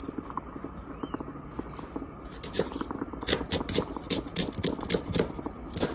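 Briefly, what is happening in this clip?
Kitchen knife chopping garlic and onion on a cutting board.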